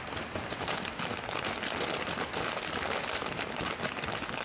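Plastic spice packet crinkling as it is shaken and tipped over a cooking pot, a dense run of rapid crackles that picks up about half a second in.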